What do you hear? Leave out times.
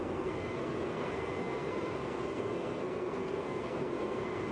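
Cat C13 diesel of a Freightliner M2 bucket truck running to drive the hydraulics while the hydraulic outriggers are worked: a loud steady mechanical drone with whining tones that come and go.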